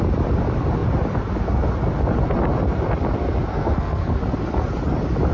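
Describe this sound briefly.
Wind buffeting the microphone of a camera moving along a street, a steady low rumble with road traffic mixed in.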